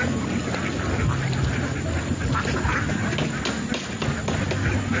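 Ducks quacking in short, scattered calls, several in quick succession about halfway through.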